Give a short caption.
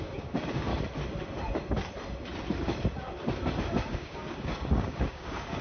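Running noise heard from inside a JNR 115 series electric train car moving at speed: a steady low rumble broken by irregular knocks and clicks as the wheels pass over rail joints.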